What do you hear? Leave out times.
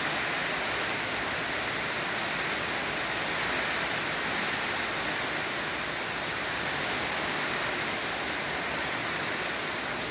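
Steady rain falling outside a window: a dense, even hiss that swells a little now and then.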